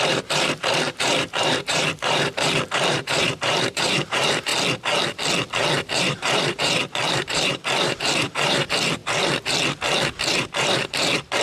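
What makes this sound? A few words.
pocket chainsaw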